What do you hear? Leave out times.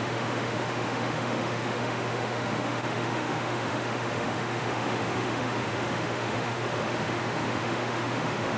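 Large drum fan running: a steady rush of air over a constant low hum.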